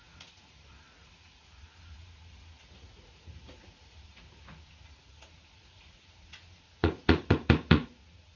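A quick run of about five sharp knocks, each a fraction of a second apart, lasting about a second near the end; before that only faint scattered ticks.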